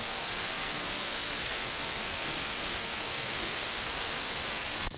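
Steady static hiss, even across all pitches and unchanging in level, cutting off suddenly about four and a half seconds in.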